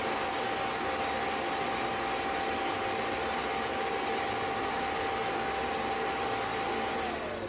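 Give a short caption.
The Proscenic M7 Pro's self-emptying dust-collector base runs its suction motor to empty the robot's dust bin.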